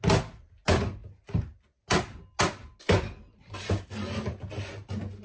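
Hard knocks and thuds on an old wooden cupboard door as it is forced loose: about six sharp hits in the first three seconds, then scraping of wood, and a heavy thump near the end.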